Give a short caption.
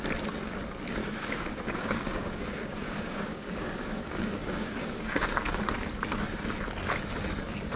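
2021 Giant Reign Advanced Pro 29 mountain bike rolling over a dirt and rock singletrack: steady tyre noise with rattles and a few sharp clicks, and wind rushing over the camera microphone.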